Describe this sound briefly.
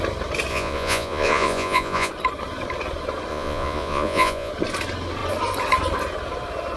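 Honda XR150 single-cylinder dirt bike engine running steadily while the bike descends a steep, rocky dirt track, with frequent clicks and rattles from loose stones and the bike's parts.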